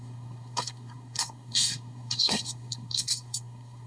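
Trading cards and hard plastic card holders handled on a table: a string of short rustles and clicks, with the sharpest clack about halfway through, over a faint steady hum.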